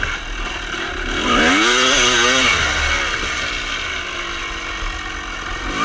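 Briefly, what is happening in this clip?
1995 Honda CR250R's single-cylinder two-stroke engine, fitted with Pro Circuit pipes, being ridden on a trail. It revs up hard in rising pulls several times, with quieter running off the throttle between.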